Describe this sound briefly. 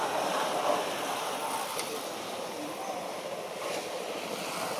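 Steady rushing outdoor background noise, an even hiss with no distinct events.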